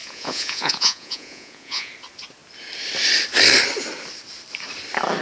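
A small Pomeranian dog snapping defensively at a hand reaching for its owner's pregnant belly, which it is guarding: a quick string of short, noisy sounds, the loudest about three seconds in.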